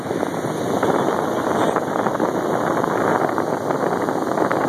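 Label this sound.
wind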